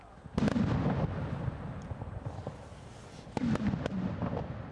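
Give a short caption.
Aerial fireworks display.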